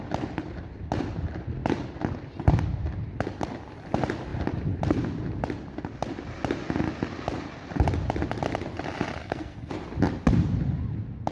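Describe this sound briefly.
Aerial fireworks bursting: a long, dense run of sharp bangs in quick succession.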